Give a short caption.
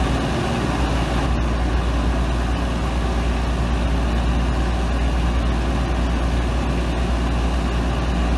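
Delivery truck idling, a steady engine hum that does not change.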